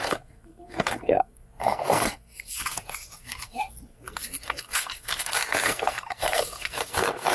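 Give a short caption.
Newspaper rustling, crinkling and tearing as it is pulled off small bottles of oil.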